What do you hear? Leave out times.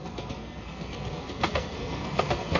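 JR Shikoku 8000 series electric limited-express train passing, its wheels clacking over the rail joints.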